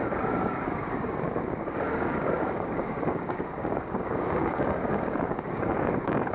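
Motorcycle riding along a dirt trail: the engine runs under steady wind noise on the microphone. A few sharp knocks come near the end.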